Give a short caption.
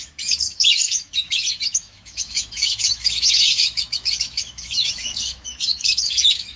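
A flock of lovebirds chattering, many high chirps and twitters overlapping in a continuous din that eases off briefly a few times.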